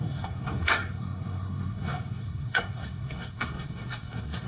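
Light scattered taps and clicks of paint brushes dabbing and knocking on plastic paint palettes and a tabletop, the sharpest about a second in, over a steady low hum that slowly fades.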